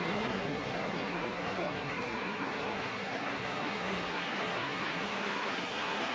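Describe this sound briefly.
Surf breaking and washing onto a beach.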